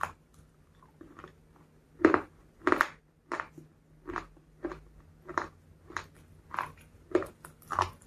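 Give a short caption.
Close-miked chewing of a chocolate-dipped wafer stick.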